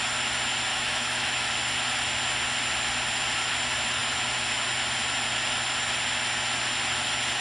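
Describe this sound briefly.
Steady background hiss with a low, even hum underneath, and no other events: the constant noise floor of a home recording setup.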